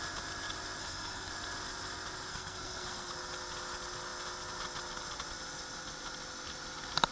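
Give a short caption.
Bass boat's outboard motor running under way, with wind rushing over the microphone.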